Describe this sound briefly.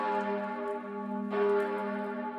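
A single large cast-steel church bell, the Bochumer Verein bell of 1957 tuned to A-flat, swinging and tolling.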